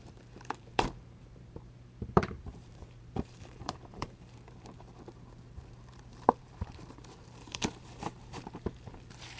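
Plastic shrink wrap being torn and crinkled off a factory-sealed box of hockey cards, in irregular sharp crackles and short rips.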